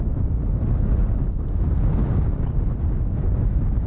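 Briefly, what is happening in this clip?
Wind buffeting the microphone: a low rumble that swells and eases in gusts.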